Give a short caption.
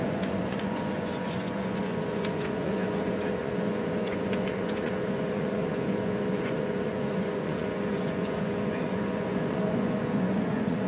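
Boeing 737-700 cabin noise while taxiing: the CFM56-7B jet engines at idle with cabin air, a steady drone with a few held tones.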